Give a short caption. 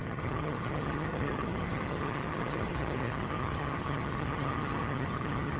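Motorcycle engine running at highway cruising speed with wind and road noise, heard from a camera mounted on the bike.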